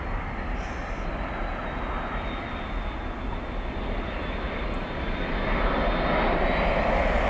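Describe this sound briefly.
Boeing 757 jet engines on final approach and landing: a steady roar with a faint high whine that slowly falls in pitch.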